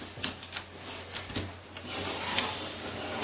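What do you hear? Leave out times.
A large sheet of thin kami origami paper rustling and swishing as it is folded over and the crease is smoothed flat by hands sliding across it.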